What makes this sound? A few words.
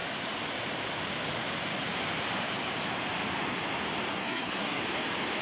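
sea waves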